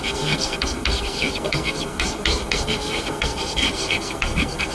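Chalk writing on a blackboard: a repeated scratchy hiss as the strokes are drawn, broken by many short, sharp taps where the chalk strikes the board.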